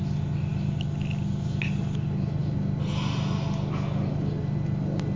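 Steady low drone of a passenger train heard from inside the carriage as it moves slowly along a platform, with a brief faint hiss about two and a half seconds in.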